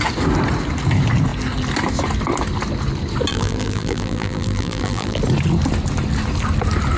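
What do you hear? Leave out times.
Puppies eating from plates with small clinks.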